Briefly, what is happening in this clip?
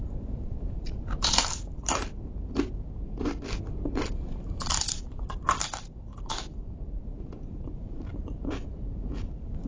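Close-miked mouth sounds of a person chewing and biting crunchy food.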